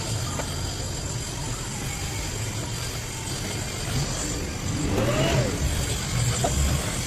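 Gas welding torch flame hissing steadily as it heats an aluminium clothes-iron soleplate and melts in filler rod, over a low engine-like rumble.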